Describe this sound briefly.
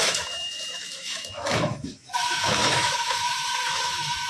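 An automatic nail packing machine runs with a steady whine and hiss while it weighs out 100-gram portions of nails.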